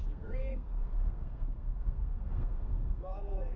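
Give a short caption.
Lamborghini Huracán LP610-4's 5.2-litre V10 heard from inside the cabin, accelerating hard with its pitch rising through the gears, over heavy road and wind rumble.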